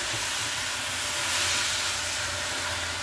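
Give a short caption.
Oyster mushrooms and green chilies sizzling steadily in a hot oiled wok as they are stirred and tossed with a silicone spatula.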